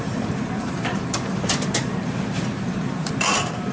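Clinks and clatter of serving utensils, plates and metal steam-table pans at a cafeteria serving line: a few sharp clicks scattered through, the loudest near the end, over a steady low hum.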